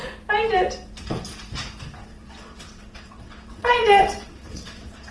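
A young dog whining briefly twice, the second whine falling in pitch, with light ticking, likely its claws on a hardwood floor, in between.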